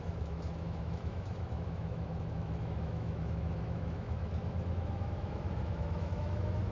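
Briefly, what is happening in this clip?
Inside a Scania Enviro 400 MMC double-decker bus on the move.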